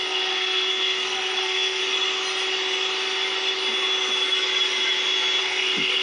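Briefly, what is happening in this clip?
Electric hand mixer running steadily with an even whir, its beaters working butter cake batter in a stainless steel bowl.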